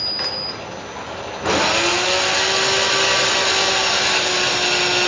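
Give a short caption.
Power drill-driver driving a screw into a pine block.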